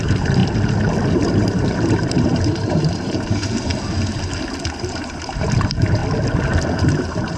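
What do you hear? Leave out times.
Underwater noise on a diving camera's microphone.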